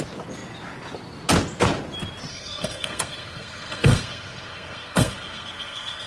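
Car doors thunking shut: two close together about one and a half seconds in, then one at about four seconds and another at about five, with a few lighter clicks between.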